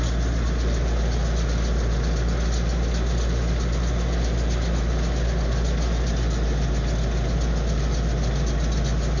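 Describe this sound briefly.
Tractor engine running steadily, heard from inside the cab while it pulls and drives a SIPMA PS 1312 round baler baling hay.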